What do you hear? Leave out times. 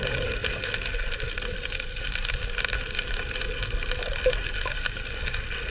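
Underwater sound picked up by a submerged camera: a steady muffled water rush with a constant hum running through it.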